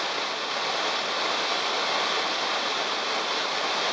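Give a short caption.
Inside the cockpit of a Jodel DR1050 light aircraft on a touch-and-go: a steady rush of airflow and rolling noise.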